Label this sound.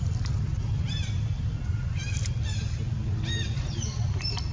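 animal calls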